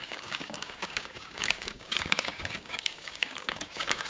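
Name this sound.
foil wrapping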